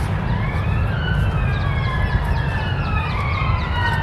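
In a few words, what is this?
siren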